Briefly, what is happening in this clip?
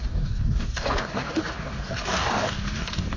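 Wind rumbling on the microphone and water moving around a bass boat while a hooked bass is brought in.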